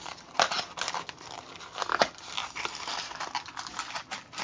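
Candy packaging rustling and crinkling as a package of individually wrapped sea salt caramels is opened and handled, with irregular sharp crackles and clicks.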